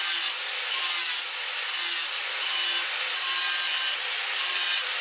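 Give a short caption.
Angle grinder with a thin cut-off wheel cutting through spot and tack welds in the sheet-steel radiator support, a loud harsh grinding with a high whine.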